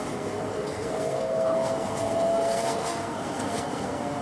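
Cabin running noise of an E5 series Shinkansen pulling away from a station: a steady rumble with a faint whine that rises slowly in pitch as the train gathers speed.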